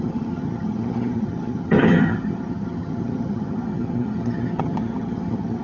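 Steady low machine hum with a couple of fixed tones, broken by one short loud sound about two seconds in.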